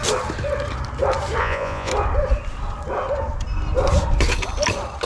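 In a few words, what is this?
dog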